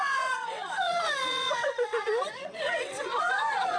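A girl's high, wordless voice: a long wailing cry that falls steadily in pitch over about two seconds, then more wavering up-and-down vocalizing.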